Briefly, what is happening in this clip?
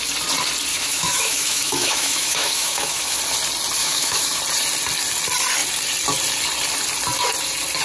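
Sliced sausage and tomato paste frying in oil in a metal skillet, sizzling steadily, while a metal spoon stirs and scrapes against the pan with frequent clicks and taps.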